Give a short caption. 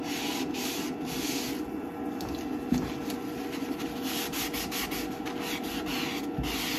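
A paper kitchen towel dampened with IPA is rubbed over the casing of an Elegoo Mars 2 Pro resin 3D printer to wipe off resin drips. It makes a run of soft scrubbing swishes in repeated strokes with short pauses.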